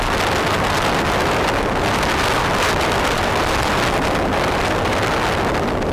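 Motorcycle riding at road speed: heavy wind rush buffeting an action camera mounted low on the bike, over a steady low engine drone.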